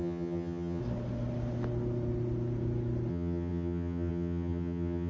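Steady mechanical hum holding several even tones, with a faint single click about two seconds in.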